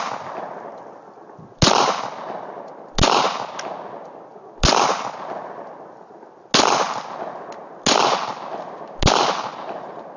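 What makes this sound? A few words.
pistol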